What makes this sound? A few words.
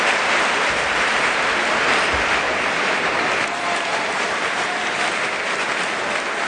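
crowd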